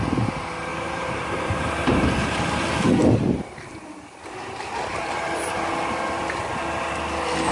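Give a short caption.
Plastic-recycling truck with a crane and on-board processing machine running: a steady hum of several held tones.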